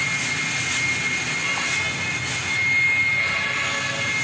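Steady mechanical drone with a thin, steady high whine over a low hum, swelling slightly about three seconds in.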